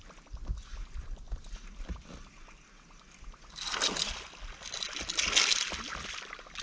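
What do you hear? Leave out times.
Water splashing as a hooked fish thrashes at the surface while it is reeled in to the boat.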